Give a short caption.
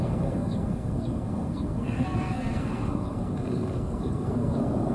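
Steady low rumble of a distant jet airliner.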